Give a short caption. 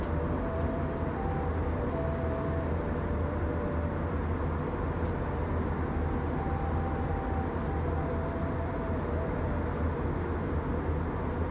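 Steady, loud cabin noise inside an Airbus A321-211 jet airliner in flight, a constant low hum from its CFM56 engines and the airflow past the fuselage.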